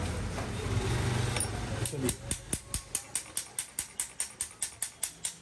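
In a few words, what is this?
tapping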